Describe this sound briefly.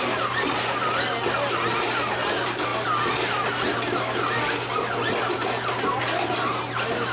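Toy humanoid robot walking: its small gear motors whir in short bursts of rising and falling pitch over a steady low hum, with frequent sharp mechanical clicks.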